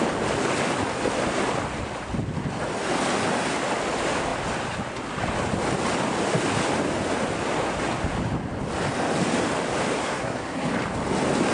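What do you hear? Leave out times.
Sea water rushing and splashing along the bow of a sailing boat under way, with wind on the microphone.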